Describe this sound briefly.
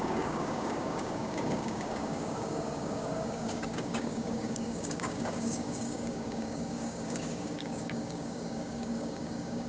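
A car driving, its engine and road noise running steadily, with a few light clicks or rattles.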